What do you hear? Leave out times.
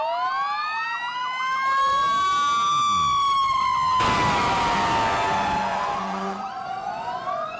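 Several fire-apparatus sirens sounding at once, overlapping wails and fast yelps.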